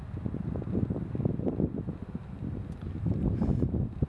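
Wind buffeting the microphone: an uneven, gusty low rumble that grows a little stronger near the end.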